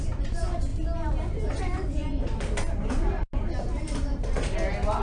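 Classroom chatter: many children talking at once, with scattered light clicks. The sound drops out for an instant about three seconds in.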